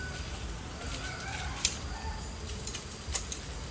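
Chickens crowing and clucking in the background, with a few sharp clicks of metal tongs on the grill, the loudest about two seconds in.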